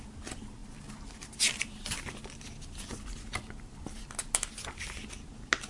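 Glossy paper pages of a CD booklet being turned by hand: scattered soft rustles and flicks, the sharpest about one and a half seconds in.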